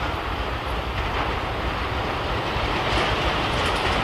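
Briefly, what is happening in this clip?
Hunslet 0-6-0 tank steam locomotive No. 3781 passing with its coaches.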